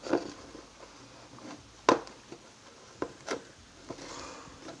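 A handful of sharp plastic clicks and knocks from a plastic microwavable mug and its snap-lock lid being handled, the locking tabs flipped and the mug tipped against the counter. The loudest click comes about two seconds in, with a quick pair of clicks about a second later.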